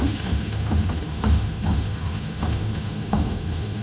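Sliced onions sizzling in olive oil in a non-stick saucepan, being sautéed until soft. A spatula stirs them, scraping and knocking against the pan in irregular strokes, with one louder knock near the end.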